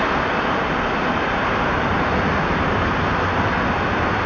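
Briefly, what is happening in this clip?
Jet airliner engines, a steady rushing sound.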